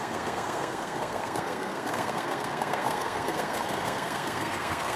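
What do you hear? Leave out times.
O gauge model trains running on the layout track: a steady rolling noise of coach wheels on the rails.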